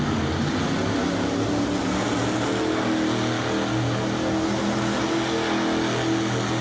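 Monster truck engine running loud and steady under throttle while the truck spins donuts, its pitch holding level throughout.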